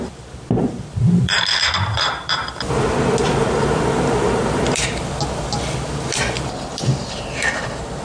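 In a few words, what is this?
glass jars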